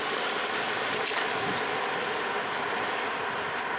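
Steady outdoor hiss with no clear pitch, broken by two sharp clicks, one at the very start and another about a second in.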